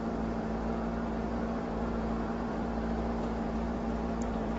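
Steady low electrical hum and hiss of the recording's background, with a couple of faint short clicks in the second half.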